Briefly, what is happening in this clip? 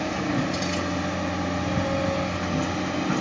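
Tata Hitachi 200 Super Plus hydraulic excavator's diesel engine running steadily under digging load.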